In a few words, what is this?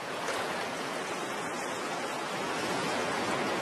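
noise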